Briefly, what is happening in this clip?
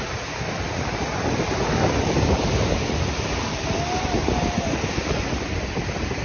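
Ocean surf breaking and washing over shore rocks, with wind buffeting the microphone.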